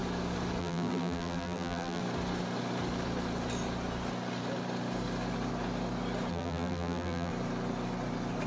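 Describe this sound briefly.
A motor running steadily with a constant hum, unchanging in pitch and level.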